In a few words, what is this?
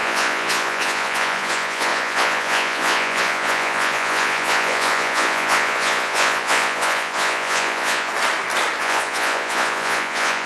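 audience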